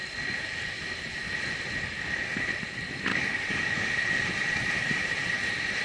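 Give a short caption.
Riding noise of a bicycle rolling along a paved path at about 20 km/h: wind rushing past the camera microphone over a steady high whine.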